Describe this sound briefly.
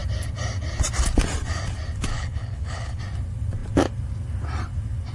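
Breathy panting and gasps from a person voicing a toy cat straining in labour, with a few sharp clicks of handling.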